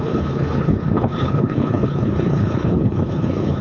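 Motorcycle engine running and road noise while riding, heard from the rider's seat as a steady low drone.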